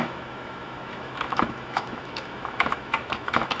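Typing on a computer keyboard: a single keystroke just after the start, then a run of irregular key clicks from about one and a half seconds in, coming faster toward the end.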